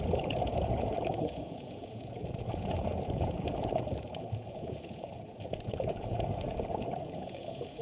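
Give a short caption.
Muffled underwater sound through a camera housing: a scuba diver's regulator breathing.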